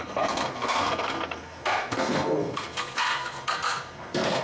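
Metal ladle knocking and clinking against the side of an aluminium cooking pot, in a quick run of sharp strikes while the strained solids are pressed down in the broth.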